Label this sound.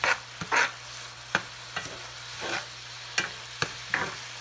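frying pan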